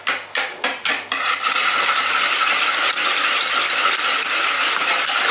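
A wire whisk beating eggs with cream and milk in a bowl. At first the strokes tap against the bowl about three times a second; about one and a half seconds in, the whisking turns fast into a continuous rattle.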